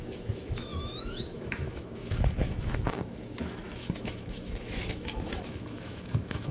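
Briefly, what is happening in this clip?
A kitten pawing and batting at crinkly foil ribbon on a wooden floor, with rustling throughout.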